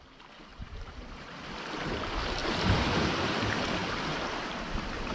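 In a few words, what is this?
ocean waves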